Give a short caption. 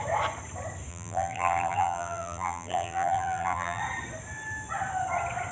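Roosters crowing, several crows one after another, over a steady high buzz of insects.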